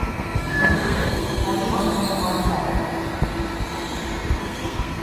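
Go-karts running around an indoor track, a steady mechanical drone with a brief high squeal about half a second in.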